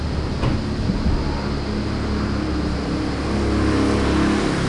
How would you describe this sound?
Soundscapes > Urban
Afternoon thunderstorm on a Filipino suburb. I made this recording at about 5:55PM, from the porch of a house located at Santa Monica Heights, which is a costal residential area near Calapan city (oriental Mindoro, Philippines), while a thunderstorm was coming. So, one can hear the neighbour’s daily life (activities and conversations), distant dogs and cicadas, the nearby church bell ringing (at #4:02), some vehicles passing by in the street, while the thunder is rolling and the rain coming. Recorded in August 2025 with a Zoom H5studio (built-in XY microphones). Fade in/out applied in Audacity.